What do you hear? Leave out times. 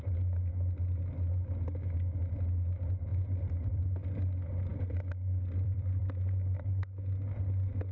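Steady low rumble of wind buffeting and road vibration picked up by a seat-post-mounted GoPro camera on a moving bicycle.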